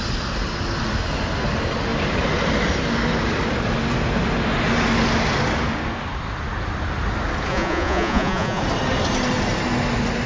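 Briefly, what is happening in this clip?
City street traffic: cars passing one after another at steady moderate loudness.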